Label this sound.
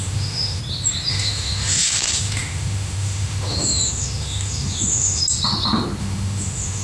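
bird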